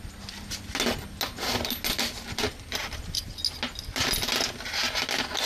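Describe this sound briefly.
Steel nuts, washers and vise parts clinking and clattering as they are unscrewed by hand, lifted off and set down on a steel workbench.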